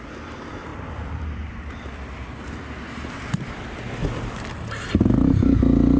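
Honda XR250 Tornado trail bike's single-cylinder four-stroke engine idling low, then opened up sharply about four and a half seconds in and held at higher revs as the bike pulls away. The riders say the engine is misfiring badly.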